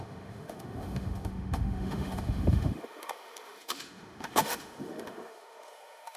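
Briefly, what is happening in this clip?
Skateboard rolling, with many sharp clacks and slaps of the board and wheels striking the ground scattered throughout.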